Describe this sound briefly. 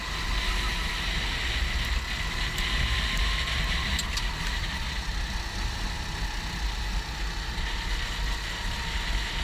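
Go-kart engine running hard, its pitch slowly rising and falling again several times as it speeds up and slows, over a steady low rumble.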